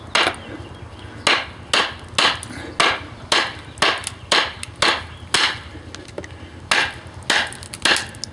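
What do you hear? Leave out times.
Wooden baton repeatedly striking the spine of a Tops Fieldcraft knife, driving the blade down to split a short juniper log.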